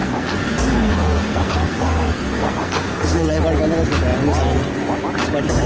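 Wind buffeting the microphone in uneven low gusts, with indistinct voices talking in the background and a few sharp clicks.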